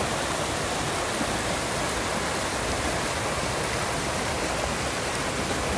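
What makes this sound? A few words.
creek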